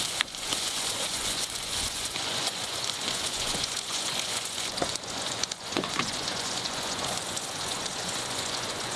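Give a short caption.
Pork belly sizzling on a grill pan: a steady hiss of frying fat with frequent sharp crackles and spatters.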